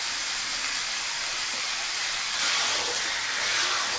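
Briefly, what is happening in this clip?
Marinated chicken pieces sizzling steadily in hot mustard oil in a wok while being stirred with a spatula, with a couple of soft knocks of the spatula against the pan.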